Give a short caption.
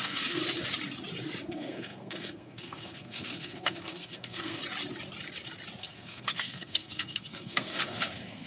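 A stiff brush scrubbing a plastic part over a tray of dirty, foamy cleaning liquid: steady wet rubbing with frequent small clicks and knocks.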